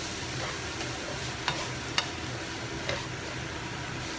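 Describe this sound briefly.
French beans and minced meat sizzling steadily in a wok as they are stir-fried.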